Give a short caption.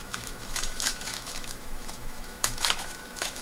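Foil wrapper of a baseball card pack being torn open and crinkled by hand: a string of short, sharp crackles and rustles.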